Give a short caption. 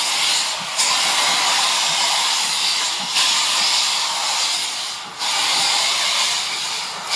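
BR Standard Class 5MT 4-6-0 steam locomotive No. 73050 moving off slowly with its cylinder drain cocks open: loud steam hissing.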